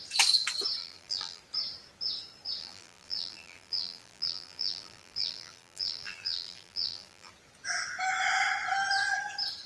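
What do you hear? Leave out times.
Birds calling.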